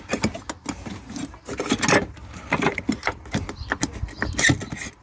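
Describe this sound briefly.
Aluminium seat rails in a VW California's floor being slid forward and lifted off by hand: a run of small metallic clicks, knocks and rattles.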